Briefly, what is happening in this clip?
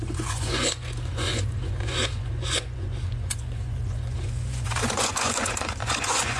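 Close-miked biting and chewing of crunchy freezer frost.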